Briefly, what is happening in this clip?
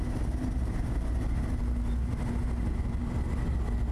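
Union Pacific coal train passing at close range.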